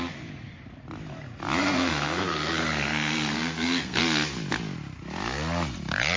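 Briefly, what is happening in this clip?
Four-stroke dirt bike engine revving hard under load as it climbs a steep sand hill, its pitch repeatedly rising and falling with throttle and gear changes.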